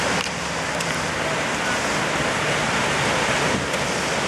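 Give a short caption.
Ocean surf breaking and washing in, with wind on the microphone.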